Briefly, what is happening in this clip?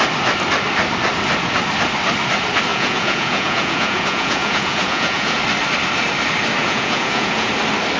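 Steam-hauled passenger train pulling away.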